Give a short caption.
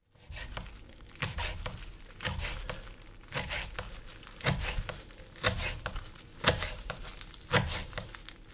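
Chef's knife chopping fresh parsley on a wooden cutting board.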